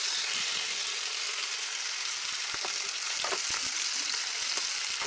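Raw porterhouse steak searing in olive oil heated to the point of smoking: the sizzle starts suddenly as the steak goes into the pan and holds steady, with a few sharp spits and pops.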